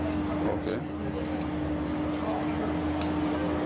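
Steady background noise with a constant hum and a low rumble, like traffic or a running motor. A stiff page of a wallpaper sample book is turned partway through, with a brief rustle or two.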